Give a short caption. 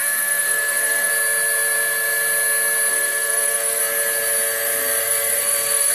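Dremel rotary tool, serving as the spindle of a home-built CNC mill, running at a steady high speed: an even, unchanging motor whine.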